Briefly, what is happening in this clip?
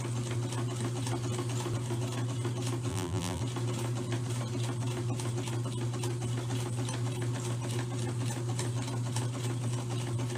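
Electric sewing machine running steadily as it stitches a length of fabric, a continuous even hum.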